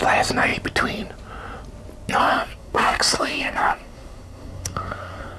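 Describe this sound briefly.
A man whispering in short phrases with pauses between them, over a faint steady low hum.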